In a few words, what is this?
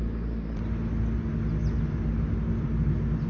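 engine rumble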